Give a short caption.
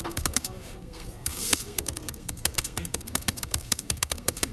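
Typing on a Chromebook keyboard: a fast, uneven run of key clicks that goes on throughout.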